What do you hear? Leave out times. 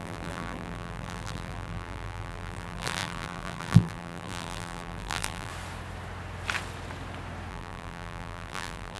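A drill-driven stone cylinder hone working the bore of a machined aluminium cylinder, lubricated with isopropyl alcohol, to blend the two halves of the bore.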